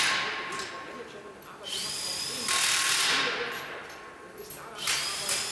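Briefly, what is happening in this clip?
Impact wrench running the wheel nuts onto a tractor's rear wheel hub.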